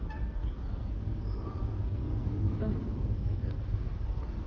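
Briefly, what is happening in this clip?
Geese honking in several short calls over a steady low rumble.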